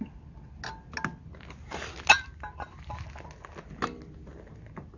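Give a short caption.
Car fuel cap screwed onto the filler neck.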